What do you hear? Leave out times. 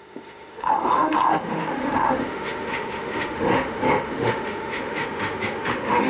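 Jack Russell terrier and Border Collie at play.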